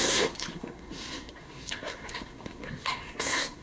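Ramen noodles being slurped and chewed: a slurp right at the start and another about three and a half seconds in, just after a sharp click, with soft wet chewing in between.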